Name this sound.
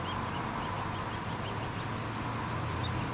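woodpecker chicks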